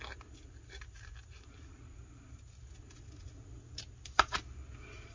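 Small craft scissors snipping around a paper sticker, faint cuts and paper rustle, with two sharper snips close together near the end.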